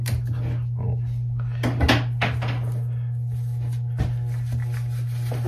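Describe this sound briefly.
Hand-tool handling on a work table.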